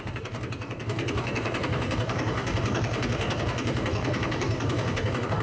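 Mahindra 265 DI tractor's three-cylinder diesel engine running steadily at low speed, heard at the exhaust silencer. It is labouring under load in low-range third gear with the tiller dug into the soil, and it keeps running without stalling.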